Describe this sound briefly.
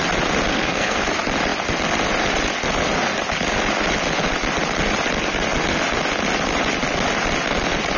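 A Standard Fireworks 1000-wala firecracker string bursting non-stop: a dense, unbroken crackle of rapid small bangs.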